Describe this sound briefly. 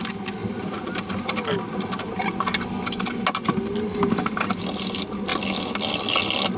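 Brush scrubbing a PVA and water mix onto bare brickwork.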